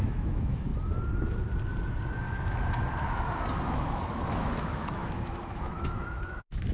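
Wind rushing over a bicycle-mounted camera's microphone while riding, with a long background tone that slowly rises and falls in pitch and starts rising again later. The sound drops out for an instant near the end.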